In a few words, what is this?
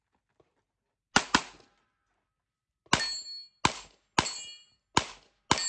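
pistol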